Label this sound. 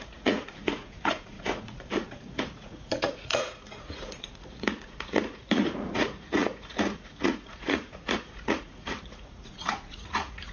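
ice crunching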